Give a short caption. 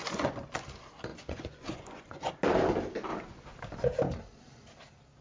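Cardboard box and packaging rustling as a soldering station is unpacked.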